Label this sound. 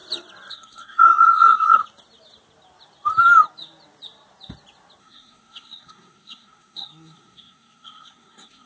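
whistling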